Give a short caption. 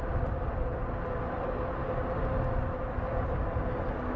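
A fat-tire e-bike riding a trail: wind rushing over the microphone and a low rolling rumble.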